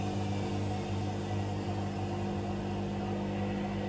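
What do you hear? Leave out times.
A machine running with a steady, even hum.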